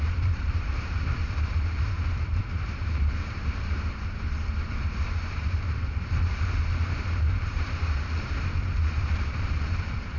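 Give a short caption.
Motorcycle riding at a steady cruising speed: wind buffeting the microphone, with a heavy low rumble, covers the engine and road noise.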